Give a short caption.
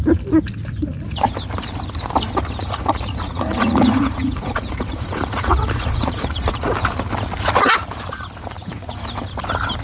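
Hens clucking among a group of feeding puppies.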